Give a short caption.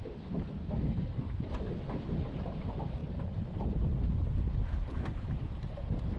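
Wind buffeting the microphone in an open boat on the water: a low, uneven rumble.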